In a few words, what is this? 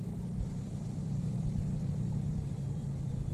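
engine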